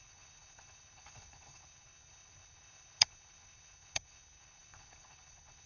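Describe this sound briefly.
Typing on a computer keyboard: an irregular run of light key clicks.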